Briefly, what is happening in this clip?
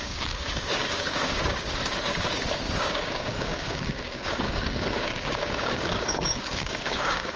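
RFN electric dirt bike ridden over rough grass and loose rocks: a steady rumble of tyres and suspension with frequent clattering knocks over the bumps.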